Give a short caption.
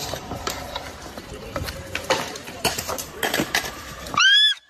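Trick scooter knocking and clacking as it is ridden into a called frontboard trick.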